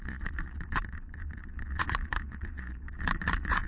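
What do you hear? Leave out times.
Rattle and crunch of a ride over a rough stony track, the mounted camera jolting with constant clicking, with wind on the microphone.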